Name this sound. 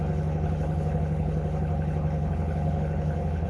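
truck engine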